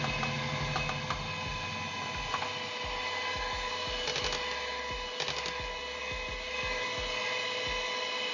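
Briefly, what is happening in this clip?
Electric hand mixer switching on and running at a steady pitch, its beaters whisking thick cake batter in a bowl, with a few sharp clicks along the way.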